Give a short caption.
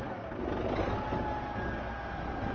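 Tractor engine sound.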